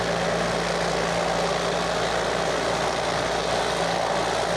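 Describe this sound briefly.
Open-top vibratory rock tumbler running loaded with agates, pre-polish grit and water.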